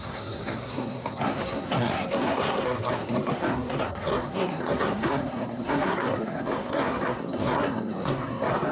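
Handheld gas canister torch burning with a steady hissing flame, rising and falling unevenly in level, as it is played over damp paper on a wooden disc to scorch it.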